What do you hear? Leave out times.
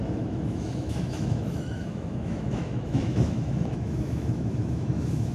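Passenger train in motion heard from inside the carriage: a steady low rumble of wheels on rails, with scattered light clicks from the track.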